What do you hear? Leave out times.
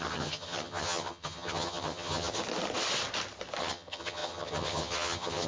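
Stiff brown kraft paper rustling and crackling as it is smoothed and rolled by hand into a tube, with many sharp crackles and taps. It is busiest through the first two-thirds, with brief quiet gaps later on.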